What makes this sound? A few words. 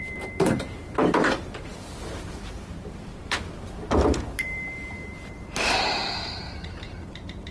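smartphone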